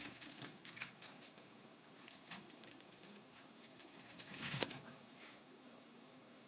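A kitten's claws scratching and clicking on a woven scratching post, a scatter of small sharp ticks. A louder scuffle and thump about four and a half seconds in as it jumps off the post.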